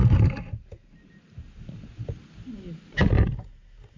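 Machete chopping into a green coconut on a wooden block: two heavy strikes, one at the start and one about three seconds in.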